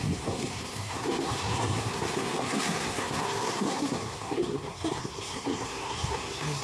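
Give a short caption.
Water splashing and spattering as a dog wades and bites at the stream from a garden hose in a shallow pool, with the hose water running steadily into it.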